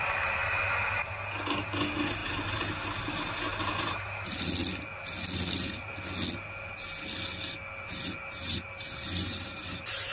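Electric motor spinning a plywood band saw wheel, its hum steady. A hand-held tool scrapes the wheel's rim in short, uneven strokes as it is trued. Near the end, sandpaper pressed against the spinning rim gives a steady, louder sanding noise.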